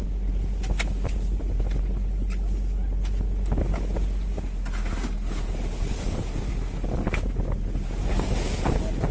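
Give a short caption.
Fishing boat at sea.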